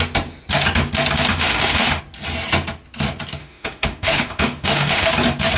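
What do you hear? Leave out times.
Neckermann Brillant Junior portable manual typewriter being typed on: quick runs of keystroke clacks broken by short pauses.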